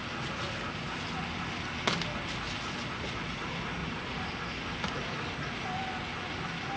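Steady background hiss with one sharp knock about two seconds in and a lighter tap later, from a banana leaf and cooking utensils being handled on a wooden chopping board.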